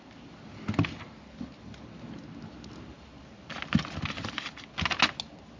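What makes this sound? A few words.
hand tools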